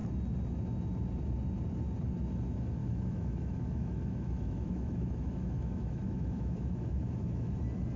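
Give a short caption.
Steady cabin roar of an Embraer E175 airliner on descent, heard from inside the cabin: airflow noise and its two GE CF34 turbofan engines, with faint whining tones above the rumble.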